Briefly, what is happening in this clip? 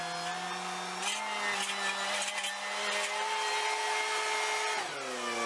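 Case skid steer engine running at high revs, its pitch steady with small shifts.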